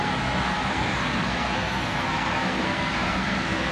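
Electric fan running steadily: an even rush of air with a faint hum.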